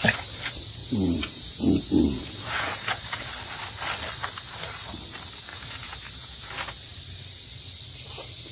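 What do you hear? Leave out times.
Steady high-pitched chorus of insects in the woods, with scattered crinkles of aluminium foil and clicks of a knife as the foil-wrapped cabbage is opened and cut.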